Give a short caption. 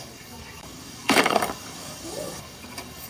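Scattered clicks and knocks of a screwdriver and small metal parts while a rusty fog machine is taken apart: pieces set down in a plastic tray and a screwdriver working screws in the rusted steel casing.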